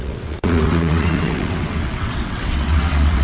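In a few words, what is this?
vehicle engine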